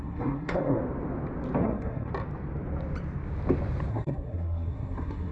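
Scattered clicks and knocks of a bass being landed and handled on a kayak, over a steady low rumble.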